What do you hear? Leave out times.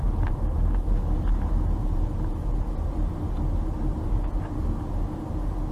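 A car driving slowly, heard from inside the cabin: a steady low rumble of engine and road noise.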